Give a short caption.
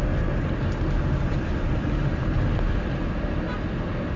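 Steady engine and road noise heard inside the cabin of a small car driving along, with a few faint clicks.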